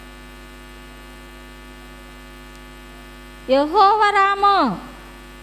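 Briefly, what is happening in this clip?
Steady electrical mains hum from the microphone and sound system, a constant buzzy drone with many evenly spaced overtones.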